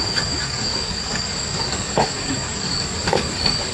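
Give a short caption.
Insects chirring in a steady high drone over a light hiss.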